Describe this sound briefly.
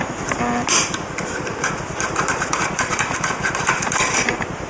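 Screws being turned out of a metal fuse terminal block with a hand screwdriver: faint, irregular small clicks and metal scraping.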